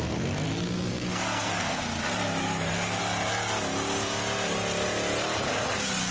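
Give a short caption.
Off-road vehicle engines running through mud.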